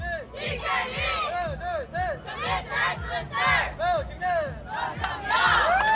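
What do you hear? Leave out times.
Young taekwondo team shouting together.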